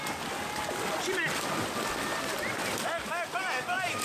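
Water splashing and churning as a boat crew paddles hard with hands and wooden paddles. Voices shout over it, with a quick run of calls near the end.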